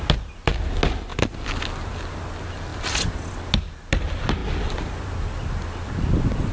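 Claw hammer driving roofing nails through a new asphalt shingle: about nine sharp strikes in three quick groups, a few blows per nail with short pauses between.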